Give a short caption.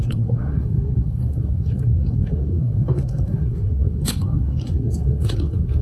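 A person chewing golden berries (cape gooseberries).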